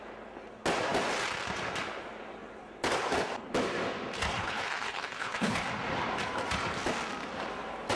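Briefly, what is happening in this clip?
Fireworks going off.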